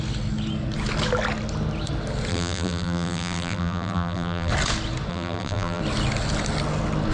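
Kayak on the water: water moving against the hull with scattered small knocks of gear, and one sharp knock about four and a half seconds in, over a steady low hum.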